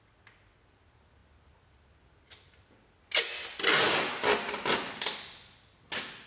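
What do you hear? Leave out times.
Green masking tape being pulled off the roll.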